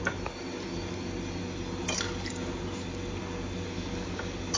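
A steel spoon drizzling a lemon-and-sugar tempering liquid over dhokla on a plate: a few faint drips and light clicks, the clearest about two seconds in, over a steady low hum.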